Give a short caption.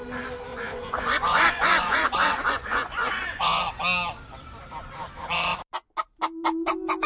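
A flock of mallard ducks quacking.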